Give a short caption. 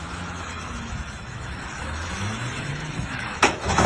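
Flatbed tow truck's engine running and revving up as the truck slides on snow.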